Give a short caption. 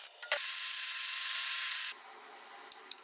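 Workshop sounds of metal parts being worked and handled.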